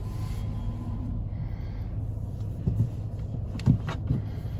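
Car engine running, heard from inside the cabin as a steady low hum, with a few sharp knocks about three and four seconds in.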